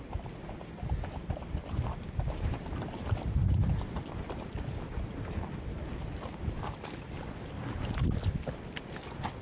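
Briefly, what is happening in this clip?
Footsteps on a wet, muddy track, heard from a phone in a jacket chest pocket.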